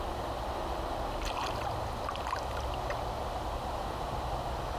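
Steady rush of flowing river water with a low rumble, and a few small splashes and clicks near the middle as a trout is handled and unhooked in a wooden landing net.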